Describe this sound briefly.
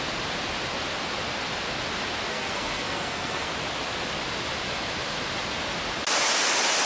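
Falling water of Sanbon-daki waterfall.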